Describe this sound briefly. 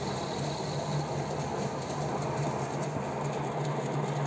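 Metal lathe running steadily with a constant low hum, turning a hydraulic cylinder rod with its eye end spinning in the chuck.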